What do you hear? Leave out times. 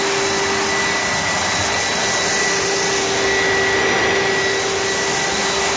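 Hoover SteamVac Widepath carpet cleaner running steadily while scrubbing a linoleum floor: an even suction-motor rush with a steady high whine.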